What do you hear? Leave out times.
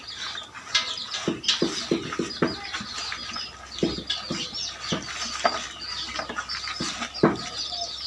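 A calf feeding with its muzzle down in a rubber bucket, giving irregular knocks and scrapes against the bucket. Hens cluck and small birds chirp busily in the background.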